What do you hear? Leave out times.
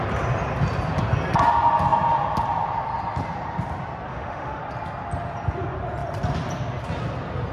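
Volleyball gym hubbub in a large, echoing hall: players' voices and chatter with scattered thumps of balls on hands and the hardwood floor.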